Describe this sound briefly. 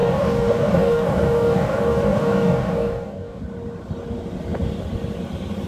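Steady drone of the USNS Burlington's shipboard machinery: a pulsing hum over rushing noise.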